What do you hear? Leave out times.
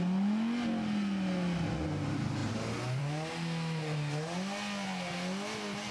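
Car engines revved hard in turn in a rev battle, each run a string of rising and falling blips.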